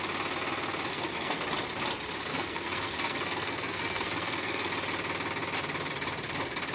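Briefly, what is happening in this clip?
Sonalika DI-35 tractor's diesel engine running while it works a front-end loader.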